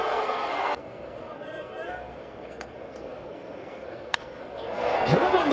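Ballpark crowd noise that cuts off about half a second in to a quieter stadium murmur. About four seconds in comes a single sharp crack of a bat hitting a pitched baseball, and the crowd noise rises after it.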